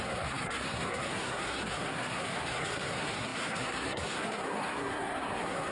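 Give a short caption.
Steady, loud rushing noise of a radio-control jet's engine and air streaming past a microphone mounted on the jet's wing, through the takeoff run and climb.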